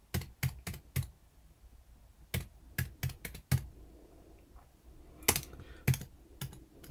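Computer keyboard typing: sharp separate keystrokes in short runs, a quick run of about four, then about five, then a few slower ones near the end, with pauses between.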